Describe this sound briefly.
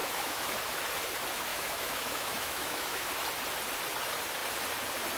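A creek running over stones, a steady rush of water.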